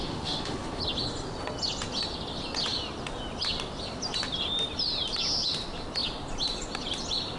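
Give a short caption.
Many birds chirping and singing without a break, over a low outdoor hum, with scattered sharp knocks and chops of hand tools: a hoe striking soil and a machete cutting bamboo.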